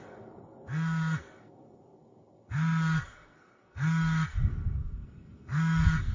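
Low buzzing tone in half-second blasts, repeating about every one to two seconds at uneven gaps, with a deep rumble after two of the later blasts.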